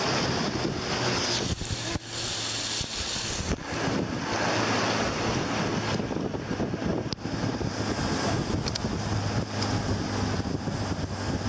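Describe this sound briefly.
Rushing river water and wind buffeting the microphone as an inflatable raft runs downstream through rapids.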